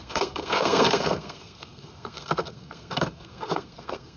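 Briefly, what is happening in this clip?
Hard plastic tool carrying case being handled and opened.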